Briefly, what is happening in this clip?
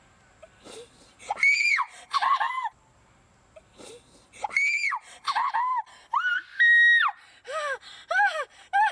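A young girl shrieking and squealing in a string of high-pitched screams as soy sauce is poured over her head.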